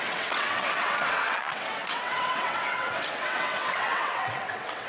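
Badminton rally: about five sharp racket hits on the shuttlecock, roughly a second apart, over a steady murmur of the arena crowd.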